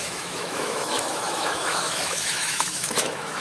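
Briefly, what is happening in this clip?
Hands squeezing and crumbling gritty mud chunks in a tub of muddy water: continuous sloshing, squelching and trickling, with scattered small gritty crackles.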